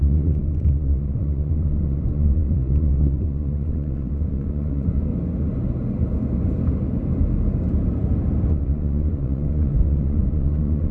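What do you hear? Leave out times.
Car cabin noise while driving: a steady low rumble of engine and road.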